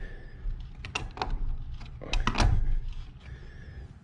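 A few sharp clicks and light knocks of an oil filter wrench and a spin-on oil filter as the freshly loosened filter is worked off, with a small cluster of clicks about two and a half seconds in.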